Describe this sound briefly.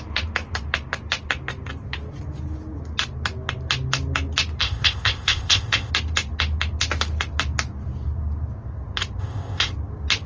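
Small hammerstone working the edge of a hornstone biface, stone on stone.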